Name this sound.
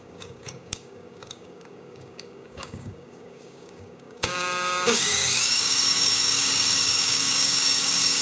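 cordless drill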